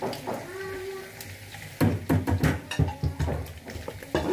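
Dishes and objects clattering on a kitchen counter, with a cluster of sharp knocks about two seconds in. Near the end, a plastic water bottle is gripped and picked up.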